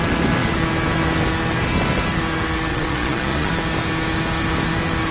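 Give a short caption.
Onboard sound of a Bixler foam RC plane's electric motor and pusher propeller running, a steady whine over rushing wind.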